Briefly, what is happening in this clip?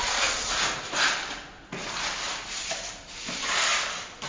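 Hand-sanding a plastered interior wall by hand: a long run of rough, scratchy rubbing strokes at an uneven pace.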